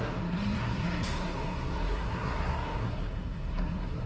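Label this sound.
street traffic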